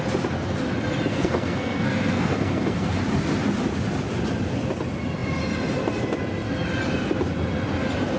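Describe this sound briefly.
Intermodal freight train's cars rolling past: a steady rumble and clatter of steel wheels on the rails.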